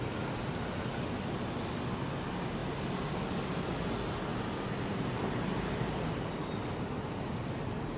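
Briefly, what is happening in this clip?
Steady city street traffic: cars passing below with a continuous low hum of road noise.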